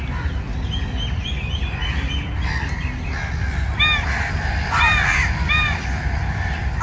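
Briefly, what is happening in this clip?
A flock of house crows cawing.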